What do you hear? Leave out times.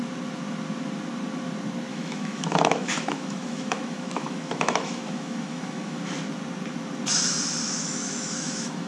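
MIG welder making three short welds on a steel bar held in a vise.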